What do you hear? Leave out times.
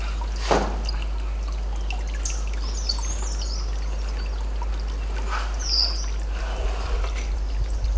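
Small mountain stream trickling and pouring over rocks, with a steady low rumble underneath.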